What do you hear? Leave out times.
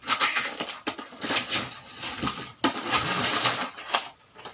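Gift wrapping paper and plastic packaging rustling and crinkling as presents are unwrapped by hand, in uneven bursts.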